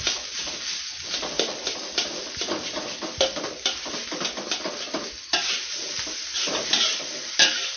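Fried rice sizzling in a metal wok while a metal spatula stirs and scrapes it, with frequent sharp clinks of the spatula against the pan.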